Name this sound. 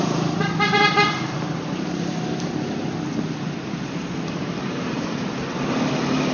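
car horn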